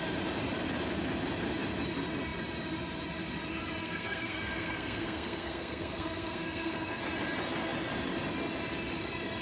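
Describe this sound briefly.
Loaded covered hopper cars of a freight grain train rolling past at close range: a steady rumble and clatter of steel wheels on the rails.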